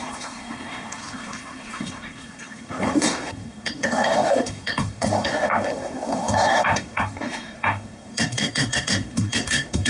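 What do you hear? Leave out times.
Stainless steel plates and pot lids clattering and clinking as they are handled on a steaming pot.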